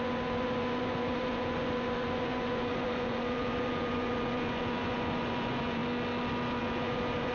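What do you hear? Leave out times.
A small aircraft's engine running steadily and loud at a near-constant pitch, with heavy airflow noise over the onboard camera.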